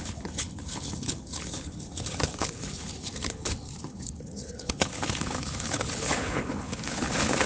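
Hands squeezing and crumbling soft, dry dirt clods, with many small crackles and clicks as the lumps break apart and a soft hiss as the powdery soil sifts through the fingers. A longer run of the sifting hiss comes about two-thirds of the way in, as a handful pours out.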